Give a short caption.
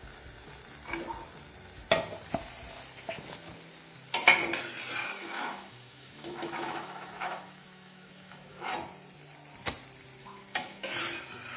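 Oil sizzling steadily as garige deep-fry in a metal kadai, with irregular clinks and scrapes of a steel slotted spoon against the pan as the fried fritters are scooped out.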